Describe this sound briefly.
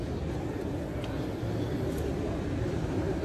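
Steady low background rumble in an open courtyard during a silent ceremony.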